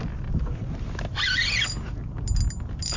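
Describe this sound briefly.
Spinning reel's drag buzzing in repeated runs, each rising and falling in pitch, as a hooked redfish pulls line off against the drag.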